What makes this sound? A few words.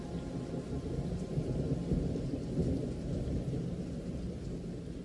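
rumble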